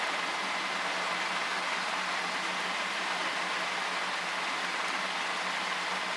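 Steady, even hiss with a faint constant hum: background recording noise, starting and stopping abruptly. The piping of cream itself is not heard.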